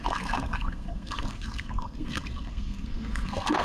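Water splashing and trickling as a small hooked carp thrashes at the surface while it is played in, with a louder splash near the end.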